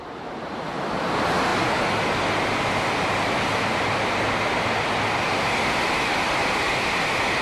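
Shinkansen train passing at high speed beside the platform without stopping: a loud rush of air and wheel noise that builds over about a second and a half, then holds steady.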